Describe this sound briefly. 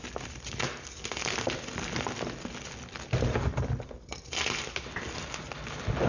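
Fresh Picsil gym chalk blocks being squeezed and crumbled in bare hands: a dense, irregular run of dry crunches and sharp cracking snaps as the blocks break into chunks and powder.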